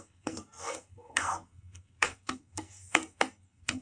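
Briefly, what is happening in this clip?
Metal spoon stirring and scraping grated carrot and sugar around a kadai, about ten uneven scraping strokes, so that the sugar dissolves into the halwa.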